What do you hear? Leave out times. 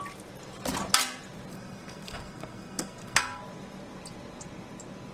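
Steel ladle and mesh strainer clinking against a steel pot and container, four sharp knocks, one with a short metallic ring, while braising liquid trickles and drips through the strainer.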